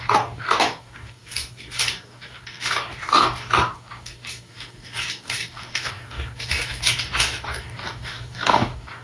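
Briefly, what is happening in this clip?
Two-week-old dachshund puppies making faint squeaks and wet mouth-smacking noises in short, scattered bursts, some squeaks dropping in pitch.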